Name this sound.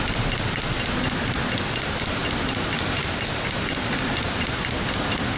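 ticking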